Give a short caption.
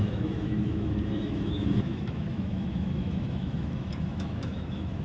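Steady low rumble of street traffic with faint background voices.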